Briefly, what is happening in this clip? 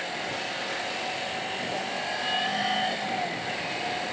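Sport motorcycle being ridden through traffic: its engine running under the rider, mixed with road and wind noise.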